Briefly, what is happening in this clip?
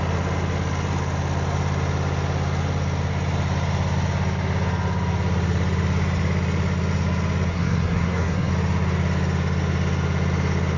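The Kohler engine of a 2012 Exmark Turf Tracer commercial walk-behind mower running steadily at an even speed.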